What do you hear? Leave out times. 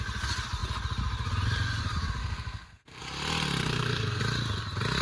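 Motorcycle engine running, its revs rising and falling, with some clatter.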